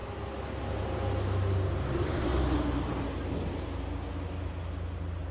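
A road vehicle passing close by: a low rumble that swells about two seconds in, with a faint falling tone as it goes by, then eases back to a steady background rumble.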